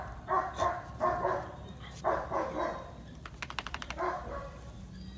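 A young dog barking, about six short, fairly high barks at uneven intervals, with a quick rattle of sharp clicks between the last two.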